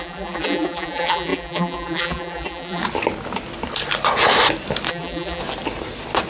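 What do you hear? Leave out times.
Close-miked eating of chicken adobo and rice by hand: biting into the chicken and chewing, irregular sharp bite and mouth sounds, a few of them loud.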